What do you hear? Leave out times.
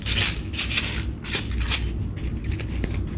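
Hand sanding rust off a metal trailer hitch pin with sandpaper.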